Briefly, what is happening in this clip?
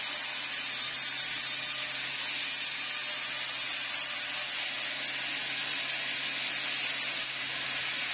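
Large vertical bandsaw mill cutting lengthwise through teak logs: a steady hiss of the blade in the wood over the machine's steady hum.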